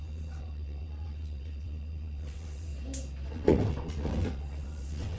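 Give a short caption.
Kitchen faucet running into the sink while a plastic sippy cup is rinsed.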